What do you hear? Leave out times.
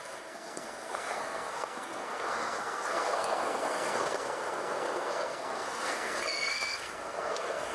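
Skateboard wheels rolling on rough pavement and concrete, a steady gritty rumble, with a few sharp clacks of the board's tail and trucks striking the ground.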